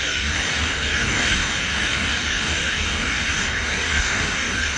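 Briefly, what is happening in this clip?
Motorcycle cruising at a steady speed, its engine running under a steady rush of wind and road noise on the bike-mounted camera.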